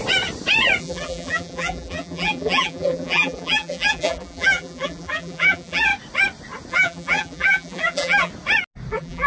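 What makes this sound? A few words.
puppy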